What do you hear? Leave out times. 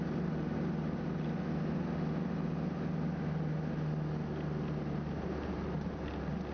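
Car engine running and tyre noise, heard from inside the cabin while driving.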